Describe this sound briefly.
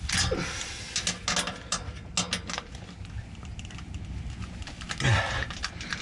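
Irregular small metallic clicks and taps of a tool working the pannier rack's mounting bolts at the bike's rear, as they are checked and tightened.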